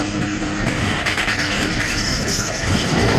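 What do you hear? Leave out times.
Holden Commodore V8 held at high revs in a burnout, its rear tyres spinning against the pad under a hiss of tyre noise.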